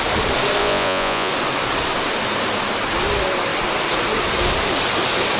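Waterfall: a steady, loud rush of water falling over rocks.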